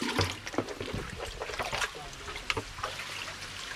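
Hands splashing and sloshing through a shallow muddy pool, groping for fish, in a quick irregular run of splashes that starts just after the beginning.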